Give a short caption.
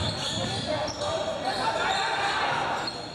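Indoor volleyball rally in a school gymnasium: the ball struck and hitting the hard floor amid players' calls and spectators' shouts, all echoing in the large hall.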